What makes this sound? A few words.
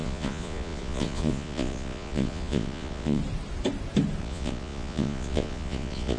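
pigeon footsteps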